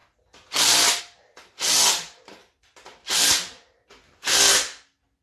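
Cordless impact wrench running down bolts on an LS V8 engine in four short bursts, each about half a second long, with brief pauses between them as it moves from bolt to bolt.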